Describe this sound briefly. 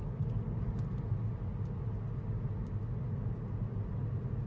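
Car driving along a road: a steady low rumble of engine and tyre noise.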